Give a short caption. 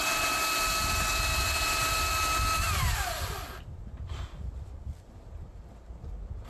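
Makita 40V cordless battery chainsaw running at full speed with a steady high whine, its chain cutting wood.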